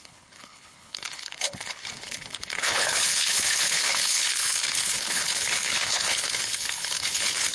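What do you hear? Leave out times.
Food frying in a small pan over a wood campfire, a loud steady sizzle thick with the crackle and pops of burning firewood.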